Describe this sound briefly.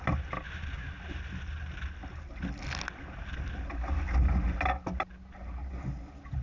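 Heavy wind buffeting the microphone over choppy water lapping at a small fishing boat, with scattered sharp knocks and clatters in the boat.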